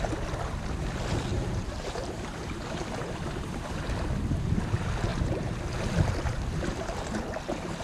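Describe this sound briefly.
Wind buffeting the microphone as a low rumble, with small waves lapping on a rocky bank.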